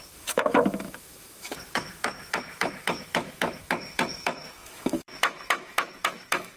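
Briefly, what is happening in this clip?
Hammer driving nails into wooden pallet planks.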